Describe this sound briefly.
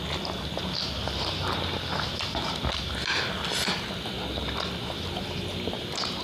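Close-miked mouth sounds of a person eating spicy instant noodles with chopsticks: wet chewing and slurping, with many short sharp clicks and smacks scattered irregularly throughout.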